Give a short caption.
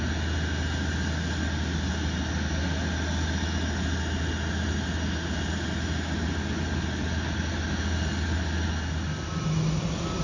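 Boeing 747-400 jet engines running steadily on the ground after pushback: a continuous roar with faint held high whines.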